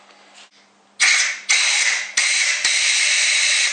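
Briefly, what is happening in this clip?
Compressed-air blow gun blasting into a dismantled hydraulic jack's cylinder and base.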